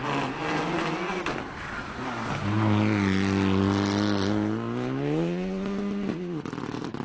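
Renault Clio rally car's engine pulling out of a corner: a strong steady note that climbs in pitch, then cuts off sharply about six seconds in as the driver lifts, leaving a lower, quieter note near the end.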